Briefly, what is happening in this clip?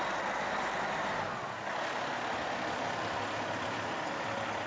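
Fire truck siren.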